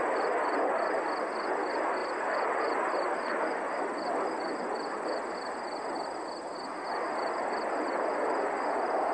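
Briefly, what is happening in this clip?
Insects chirping in a quick, steady pulse.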